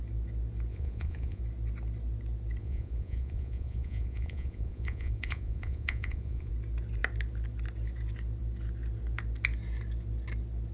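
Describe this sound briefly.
A thin stick scraping pressed eyeshadow and blush powder out of plastic makeup palette pans, in short scratchy strokes, with sharp plastic clicks and taps from handling the compacts.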